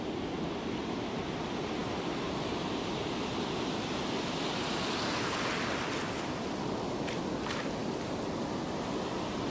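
Ocean surf washing in steadily, with wind on the microphone; a wave swells up and breaks about five seconds in.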